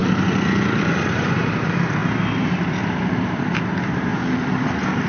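A vehicle engine running steadily, with road traffic noise; a faint click about three and a half seconds in.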